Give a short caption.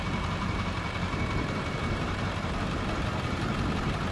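Pickup truck's engine idling steadily.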